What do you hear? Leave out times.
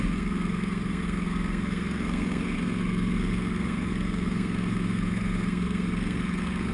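Sport motorcycle engine running at a steady pitch under light load, with steady wind and road noise.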